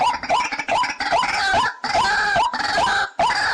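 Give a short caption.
A white-breasted waterhen calling.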